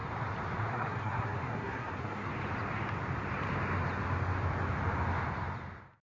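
Steady outdoor background rush, even and without distinct events, fading out about five and a half seconds in.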